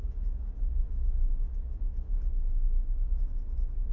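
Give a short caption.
A pen writing on paper: a run of short scratchy strokes, over a steady low hum.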